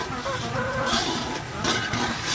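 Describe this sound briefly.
Hot oil sizzling in an aluminium wok as food fries.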